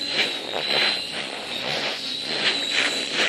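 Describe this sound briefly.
Align T-Rex 550E electric RC helicopter in aerobatic flight: its rotor blades chop and swish in quick, repeated surges as it flips and pitches, over a steady high-pitched whine from the brushless motor and gears.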